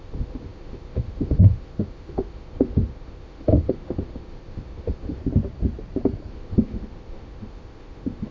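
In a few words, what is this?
underwater knocks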